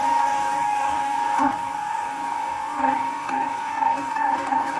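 The electric motor and pump of a hydraulic press unit run with a steady whine. About one and a half seconds in there is a clunk, and from about three seconds there is a run of short, uneven surges, two or three a second, as the control valve is worked to release the pressure on the heated press mould.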